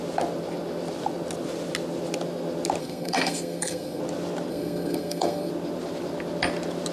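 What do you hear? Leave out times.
Sharp metallic clicks and clinks of snap-ring pliers and a steel snap ring being worked onto a gearbox shaft, about a dozen at irregular intervals, over a steady low hum.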